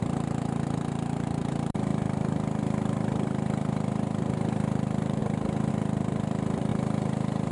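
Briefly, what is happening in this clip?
Small engine of a wooden river longboat running steadily at speed.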